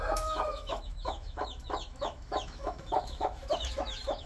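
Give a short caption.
Sussex bantam chicks peeping constantly while the adult hen and cock cluck around them at the feed, a flock of many quick short calls.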